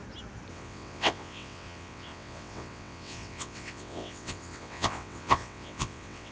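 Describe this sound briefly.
Heavy chopper chopping partly frozen raw chicken legs and thighs on a wooden board, breaking the bones.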